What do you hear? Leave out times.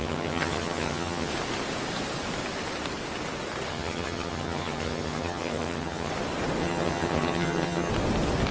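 Steady rain.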